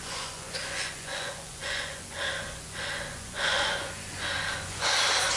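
A woman's faint, quick, shaky breathing, about two breaths a second, with a deeper breath about five seconds in: panting on waking from a nightmare.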